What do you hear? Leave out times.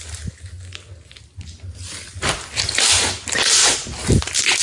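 Hands kneading and squeezing a lump of slime: irregular sticky crackling and sharp pops as the slime is pressed and pulled.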